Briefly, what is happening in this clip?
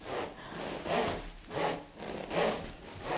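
A pair of smovey vibration rings, spiral plastic tubes with steel balls inside, swung back and forth: the balls roll round the tubes with a rasping rush that swells on each swing, about six swings in a steady rhythm.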